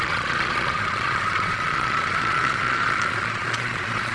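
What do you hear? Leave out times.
A small Yamaha motorcycle's engine, heard from the rider's seat while riding slowly at low revs.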